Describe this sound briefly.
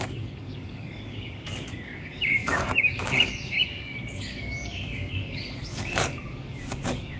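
A small spatula scraping and scooping into damp sand in short strokes, with songbirds chirping several times in quick trills in the background.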